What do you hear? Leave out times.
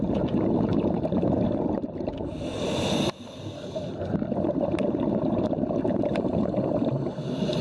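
Scuba regulator breathing heard underwater.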